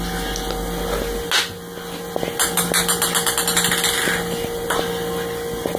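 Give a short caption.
Steady low electrical hum with scattered light clicks and knocks.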